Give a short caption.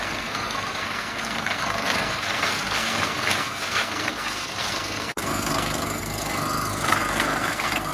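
PTO-driven wood chipper run by a Massey Ferguson tractor engine, chipping beech branches and blowing the chips out of its discharge chute. The machine noise swells as wood is drawn in and chewed, and the sound changes abruptly several times.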